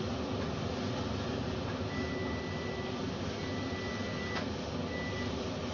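Steady hum and rush of a kitchen range hood fan running, with a single light clink about halfway through as the pot's lid is handled.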